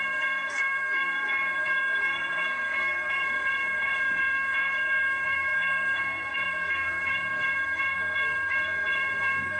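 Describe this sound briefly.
Railroad grade-crossing warning bell ringing over and over at an even pace.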